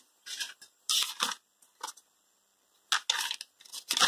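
Paper notebook pages rustling as they are handled and turned, in several short rustles.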